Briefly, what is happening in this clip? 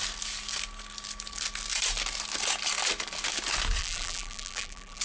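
Foil wrappers of trading-card packs being torn open and crumpled by hand.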